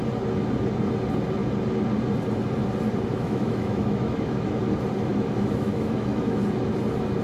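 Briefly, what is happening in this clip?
A steady mechanical hum with a low droning tone, unchanging in level.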